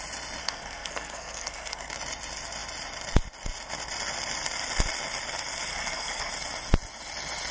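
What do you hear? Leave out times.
Stick-welding arc from a 1 mm E6313 rod on 1 mm sheet steel. A few short stuttering strikes as the arc is started.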